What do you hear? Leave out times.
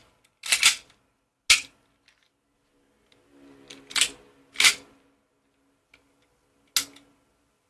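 WE Knight Hawk gas-blowback airsoft pistol, a 1911-style handgun, being worked by hand: sharp metallic clacks of its slide and action, some single and some in quick groups of two or three, at uneven intervals.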